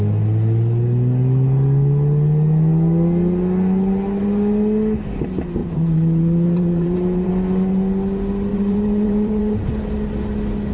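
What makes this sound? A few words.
car engine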